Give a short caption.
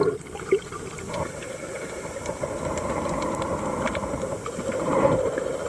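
Underwater sound through a diving camera: a muffled rush of water with bubbling, and scattered clicks and knocks.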